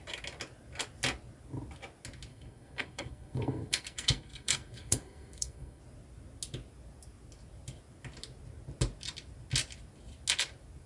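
LEGO bricks being handled and pressed together by hand: irregular sharp plastic clicks and taps, bunched in short flurries.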